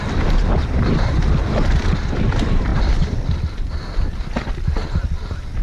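Wind rushing over a helmet-mounted camera while a mountain bike clatters and rattles over roots and rocks on a fast dirt-trail descent.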